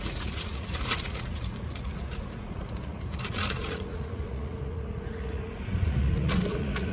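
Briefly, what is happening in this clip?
Things being rummaged through and moved about on a car's back seat: scattered scrapes, rustles and small clicks.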